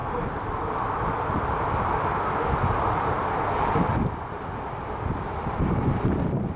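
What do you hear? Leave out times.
Unlimited hydroplane's gas-turbine engine running at racing speed on the water: a steady roar with a whine that builds as the boat comes closer.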